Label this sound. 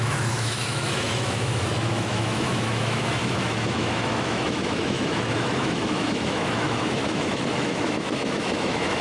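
train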